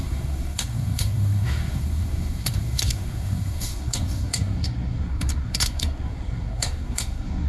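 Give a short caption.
Torque wrench clicking as cylinder head bolts are tightened in sequence to 40 N·m, the wrench's click marking the set torque on each bolt. The sharp clicks come at irregular intervals, sometimes two close together, over a low steady hum.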